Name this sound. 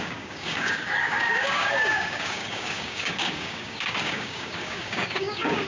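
rooster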